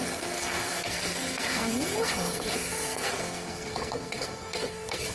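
Sambal with sliced onions and petai beans sizzling in a wok as a metal spatula stirs it. The spatula clicks and scrapes against the wok now and then, more often in the second half.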